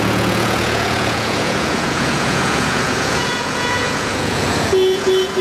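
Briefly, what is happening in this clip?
Tractor engines running as a line of vintage and modern farm tractors drives past, with horns tooting over them.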